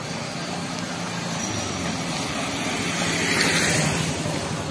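Street traffic noise: a steady hum of road vehicles, with one passing closer and growing louder about three to four seconds in.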